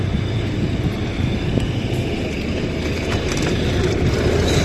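Steady street traffic with a low, constant engine hum from a nearby vehicle, and wind rushing over the microphone of a moving bicycle; the sound grows slightly louder near the end.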